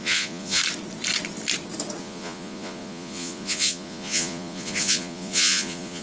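Salt and pepper mills being twisted over a skillet of shredded cabbage, giving a series of short, gritty grinding bursts as the vegetables are seasoned.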